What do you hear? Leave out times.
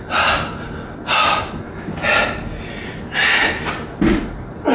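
A man breathing heavily after burpees.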